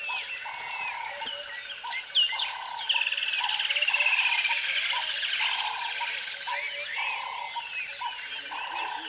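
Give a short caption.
Nature ambience: frogs croaking in a steady, evenly repeating rhythm, with many birds chirping and whistling over them.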